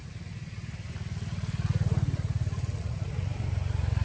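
A motor vehicle engine, like a motorbike's, running with a low, rapid pulse. It grows louder about two seconds in and again near the end.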